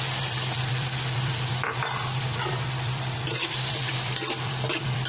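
Beaten egg sizzling in a wok of sautéed tomato, onion and garlic, with a spatula scraping and stirring against the pan; the scrapes come more often from about three and a half seconds in.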